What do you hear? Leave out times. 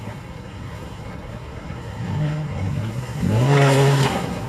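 Old Toyota Land Cruiser's engine running under load off-road.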